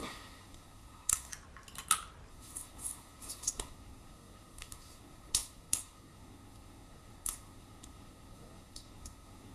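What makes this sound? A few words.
shell peeling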